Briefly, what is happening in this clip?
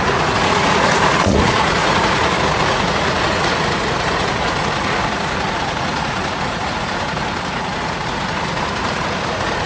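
Hino Ranger truck's diesel engine idling steadily.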